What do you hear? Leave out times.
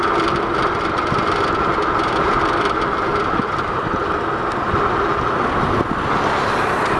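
Wind rushing over the microphone on a moving bicycle, a steady noisy rush.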